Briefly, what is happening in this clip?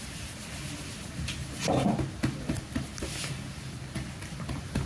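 Soft rubbing of a hand massaging a cat's fur.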